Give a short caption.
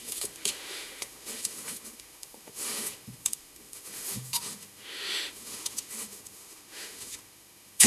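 Kinetic sand being packed into a plastic castle-tower mould by hand.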